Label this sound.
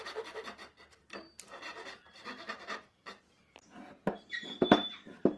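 saw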